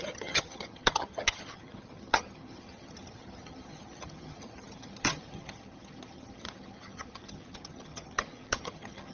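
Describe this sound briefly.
Plastic cassette case and Panasonic RQ-A270 radio cassette recorder being handled.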